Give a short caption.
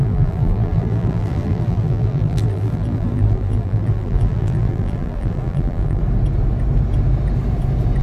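Steady low rumble of engine and road noise from a moving car, heard from inside the cabin.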